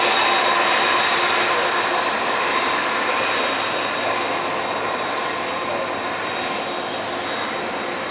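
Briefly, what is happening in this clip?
Boeing 747-400's four Rolls-Royce RB211 turbofans at taxi power: a steady jet rumble with a high whine. It fades steadily as the airliner taxis away.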